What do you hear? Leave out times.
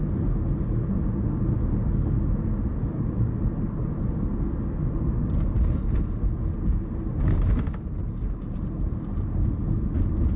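A car driving on city streets: a steady low rumble of engine and road noise.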